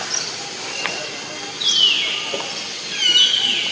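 Two short high-pitched animal calls, each sliding down in pitch, about two seconds and three seconds in, with a couple of faint clicks before them.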